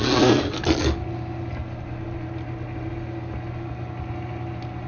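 About a second of rushing handling noise as the phone is swung around, then a steady low mechanical hum with a constant drone.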